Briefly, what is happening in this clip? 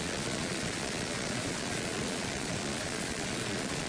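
Steady rushing hiss of water from a small waterfall and rocky stream, an even, unbroken noise.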